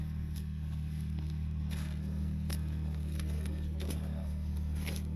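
A vehicle engine idling steadily, a low even hum, with a few scattered clicks and knocks over it.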